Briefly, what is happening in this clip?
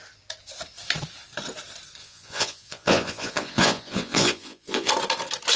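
Thin clear plastic crinkling and crackling as it is handled: a cut plastic bottle and a plastic bag.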